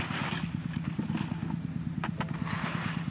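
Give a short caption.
A small engine runs steadily with a low, even pulse throughout.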